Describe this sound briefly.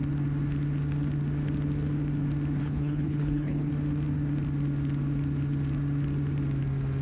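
Single Sunnysky 2216 1400kv brushless motor and propeller of an RC model Harrier running at high throttle, heard from onboard as a steady droning whine.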